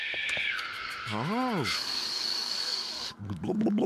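Electric kettle coming to the boil, a steady high steam hiss that drops in pitch about a second in, rises higher at two seconds and stops a little after three seconds. A short rising-and-falling hummed 'hm?' comes in the middle.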